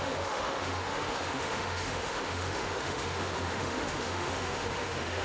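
Steady rushing wind and road noise from riding a bicycle through a road tunnel, over a steady low hum.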